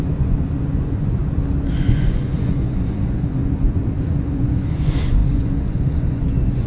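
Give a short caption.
Steady machine hum with a low rumble beneath it, holding an even pitch, with a few brief faint rustles as the landing net is handled.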